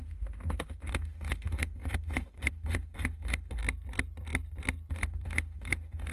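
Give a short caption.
Airsoft gun firing.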